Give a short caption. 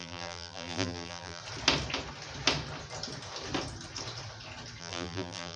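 Wooden spatula stirring wet chopped leafy greens through a large pot of vegetable stew: a wet, sloshing rustle with a few sharp knocks of the spatula against the pot.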